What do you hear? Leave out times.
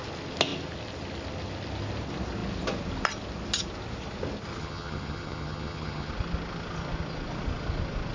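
Bean sprouts and chives being stir-fried in a large steel wok: a steady frying sizzle under repeated sharp clanks and scrapes of a metal ladle against the wok.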